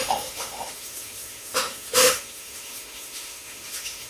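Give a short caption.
Water poured from a vessel into a pan of thick masala gravy, splashing into it, with a few sharp knocks along the way.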